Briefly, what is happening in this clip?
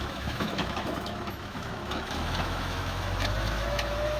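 Kubota M6040 tractor's four-cylinder diesel engine running steadily under load while pulling a disc plough through the soil, getting louder as it comes near.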